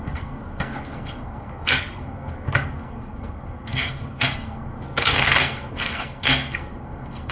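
A deck of oracle cards being shuffled by hand: a handful of short riffling swishes and slaps at uneven intervals, the sharpest about two-thirds of the way through.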